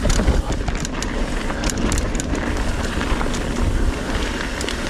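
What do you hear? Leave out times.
Trek Fuel EX 7 mountain bike riding over a rough, rocky trail, heard from a camera mounted on the rider: a steady low wind rumble over the microphone, with the tyres on rock and dirt and rapid clattering and rattling from the bike.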